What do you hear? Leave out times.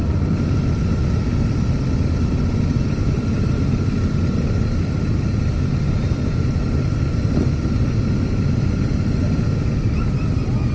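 Royal Enfield Super Meteor 650's parallel-twin engine running at low road speed amid a dense pack of other motorcycles, their engines mixing into a steady rumble.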